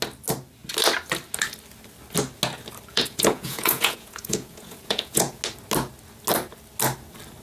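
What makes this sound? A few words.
slime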